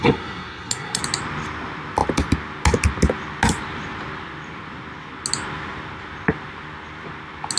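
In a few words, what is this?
computer keyboard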